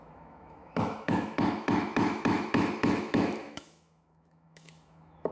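Hammer striking a wood-handled chisel as it chops into a wooden carpet tack strip beside a nail. About ten quick blows come at roughly four a second, each ringing briefly, followed by a few lighter taps.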